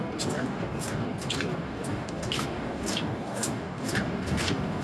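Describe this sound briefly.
Footsteps crunching in fresh snow, a short sharp crunch with each step at a steady walking pace, over a steady low background noise.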